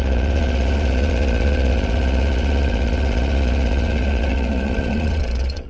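Dune buggy engine idling steadily, then stumbling near the end and dying out suddenly: the engine stalls.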